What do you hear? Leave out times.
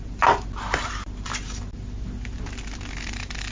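Handling noise from unboxing: clicks and taps of a smartwatch and cardboard product boxes being picked up and moved.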